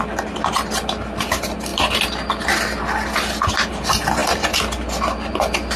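Origami paper crinkling faintly in many small, irregular crackles as a crimped sheet is pushed in and pressed along its creases.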